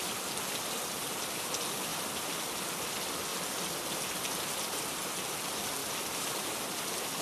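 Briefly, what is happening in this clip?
Steady rain falling: an even hiss with a fine patter of drops, unchanging throughout.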